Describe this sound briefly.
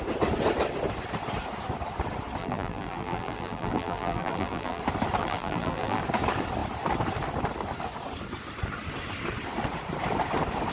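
Pakistan Railways passenger train running at speed, heard from an open coach window: a steady rumble of the coaches with the wheels clicking over the rails.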